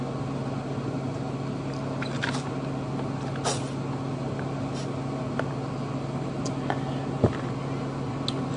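A few short, soft clicks and mouth sounds as a drink is sipped through a straw from a plastic cup, over a steady low hum in the room.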